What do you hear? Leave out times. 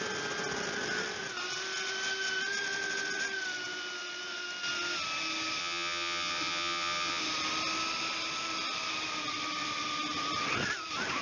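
Brushless motors and propellers of a small 135 mm FPV quadcopter whining, heard through its onboard camera, the pitch drifting up and down with throttle.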